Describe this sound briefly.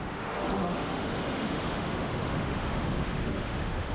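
Ocean swell washing and breaking against a rock ledge, with wind gusting on the microphone.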